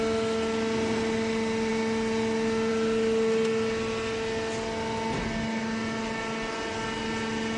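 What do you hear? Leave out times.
Electric motor and hydraulic pump of a shredded-paper hydraulic baling press running, a steady hum held at one pitch throughout.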